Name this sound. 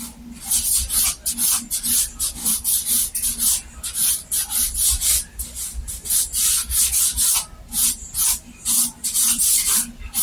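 charcoal drawing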